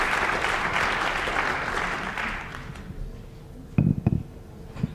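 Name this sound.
applause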